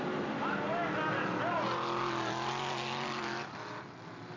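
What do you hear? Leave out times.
Several midget race cars' engines running at racing speed on a dirt oval, their pitch rising and falling as they lap and pass.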